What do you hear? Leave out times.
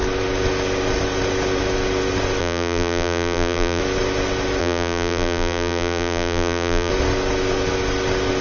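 Steady electrical hum, with a few fixed tones over a constant hiss and nothing else happening.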